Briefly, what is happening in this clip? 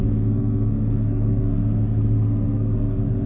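John Deere tractor diesel engines running steadily while picking and hauling ear corn, heard in several clips that cut abruptly from one to the next.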